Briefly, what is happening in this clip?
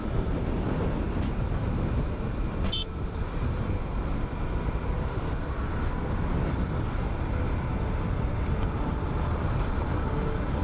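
Yamaha R15 V2's single-cylinder engine pulling through the gears.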